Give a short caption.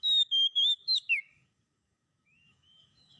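Oriental magpie-robin singing.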